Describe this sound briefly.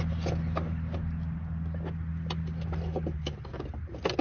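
Scattered clicks, knocks and scrapes of a pry tool and fingers working the mirror glass loose from a plastic truck side-mirror housing.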